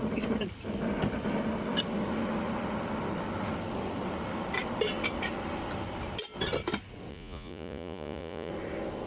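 Metal clinks of a stainless-steel pot and spoons against a ceramic soup bowl, with a quick cluster of them about four and a half to six and a half seconds in, over a steady background rumble.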